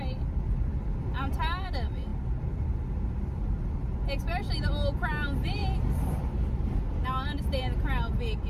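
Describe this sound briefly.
A woman talking inside a moving car over the steady low rumble of road and wind noise in the cabin.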